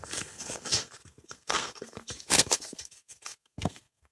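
Hands working bolts and parts under a car: irregular clicks, scrapes and rustles with a few sharper knocks, then the sound cuts out briefly near the end.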